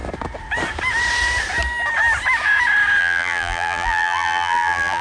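Roosters crowing, several long crows overlapping one after another from about a second in.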